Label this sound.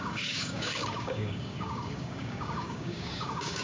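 bird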